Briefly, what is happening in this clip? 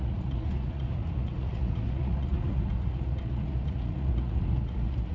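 Steady low rumble of wind and road noise heard while riding a bicycle, with wind buffeting the microphone.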